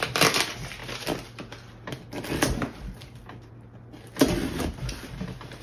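Blade slitting packing tape on a cardboard shipping box: short scratchy strokes and scraping of cardboard, with a louder rasp near the end as the box flap is pulled open.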